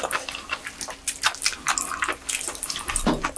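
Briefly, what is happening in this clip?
Close-miked wet eating sounds of raw ice goby sashimi being chewed and slurped from a spoon: constant small squishy clicks.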